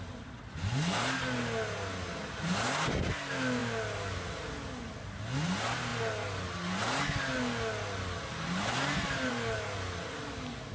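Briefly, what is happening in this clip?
A 2014 Lexus ES 350's 3.5-litre V6 idling steadily, heard from inside the cabin.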